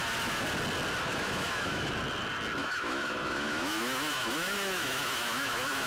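Motocross dirt bike engine revving up and down as the rider works the throttle along the track. It drops off briefly midway, then climbs in several quick rising and falling revs, under heavy wind rush on the helmet-mounted camera's microphone, which is overloaded.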